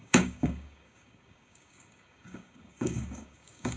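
Fingers mixing rice and curry on a steel plate: a few short clicks and soft squishes, two near the start and a few more from about three seconds in.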